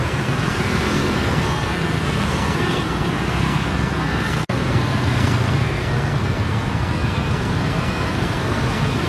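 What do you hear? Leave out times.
Busy street traffic: a steady mix of motorbike and car engines and tyre noise as vehicles pass.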